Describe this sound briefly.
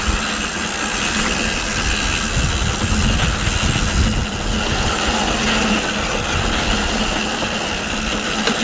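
Mountain bike rolling down a dry dirt trail: steady tyre noise on the dirt and a low rumble, with knocks and rattles from the bike over bumps.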